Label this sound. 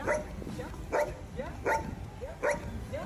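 dog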